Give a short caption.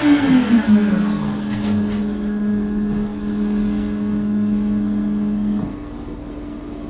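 Spindle motor of a Shapeoko Pro XXL CNC router whining.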